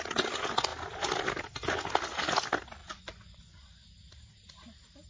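Whole snails in their shells clattering and clinking against a metal pan as they are stirred with a spatula over a fire, a dense run of small clicks. It stops abruptly about three seconds in, leaving only a faint background.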